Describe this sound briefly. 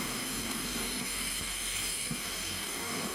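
Class 175 diesel multiple unit running past along the platform, its wheels squealing steadily in a high pitch over a low hum, with a few light knocks from the rails.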